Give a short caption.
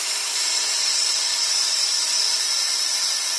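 Metal lathe turning a wooden handle blank, the cutting tool peeling off wood shavings with a steady, loud rasp. The cutting comes in two runs with a short pause between them, and a faint whine rises as each run starts and falls as it stops.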